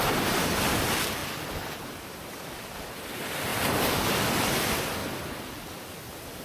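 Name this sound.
waves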